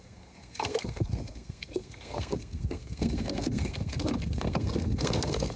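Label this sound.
fish on kayak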